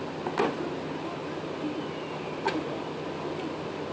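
Two sharp clicks of small metal parts being handled (an air hose reel's inlet fitting and a pair of snap ring pliers), the louder one about half a second in and the other past the middle, over a steady low hum.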